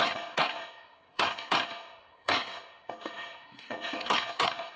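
Semi-automatic pistol firing about seven shots, mostly in quick pairs (double taps), each a sharp crack with a short echo trailing off. Fainter pops sound between the pairs.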